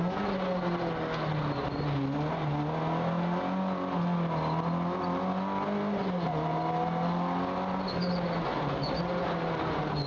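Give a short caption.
Citroën Saxo rally car's engine heard from inside the cabin, running hard at high revs while the car is driven along a rally stage.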